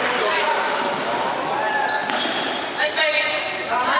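A basketball being dribbled on a court floor, with players and spectators calling and shouting over it.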